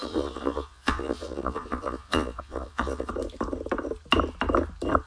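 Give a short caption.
Stone pestle grinding and mashing roasted tomatoes and chiles in a volcanic-stone molcajete, with quick repeated scraping and knocking strokes.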